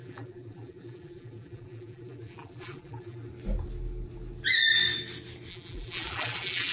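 Blue-and-gold macaw giving one short, loud squawk about halfway through. Then about a second and a half of rustling, feathers moving while the bird is stroked.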